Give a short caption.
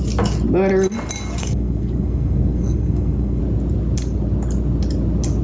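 Plastic fork clicking and tapping against a small bowl while a melted-butter glaze is stirred.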